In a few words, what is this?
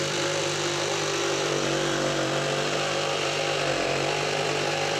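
jigsaw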